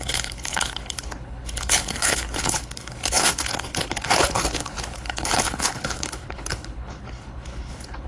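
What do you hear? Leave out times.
Foil wrapper of a Donruss Optic basketball card pack being torn open and crinkled by hand.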